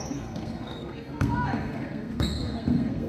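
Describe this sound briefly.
A basketball bouncing on a hardwood gym floor, with short high sneaker squeaks from players running, over spectators talking and calling out in a large gym.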